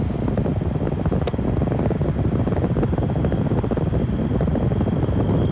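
Loud wind buffeting the microphone over the rumble of a car moving along a road. There is one sharp click about one and a half seconds in, and a thin, steady high whine comes in near the end.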